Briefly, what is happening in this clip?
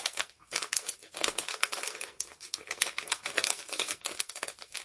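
Packaging crinkling and rustling as it is handled.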